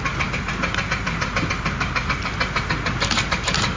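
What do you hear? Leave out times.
A 15-inch-gauge steam locomotive working a train.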